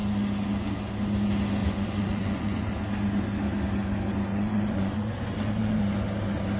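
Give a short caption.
Valtra tractor's diesel engine running steadily under load while its rear-mounted rotary milling drum cuts stumps and roots out of a peat field.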